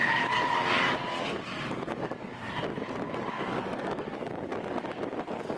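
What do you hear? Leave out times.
Drift cars sliding sideways through the corners, their engines revving up and down and their tyres squealing under wheelspin.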